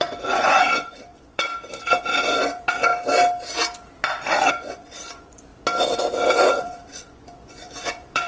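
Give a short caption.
A metal spoon scraping and clinking against metal cookware in a run of short strokes, scooping food out for layering, each stroke with a faint ring.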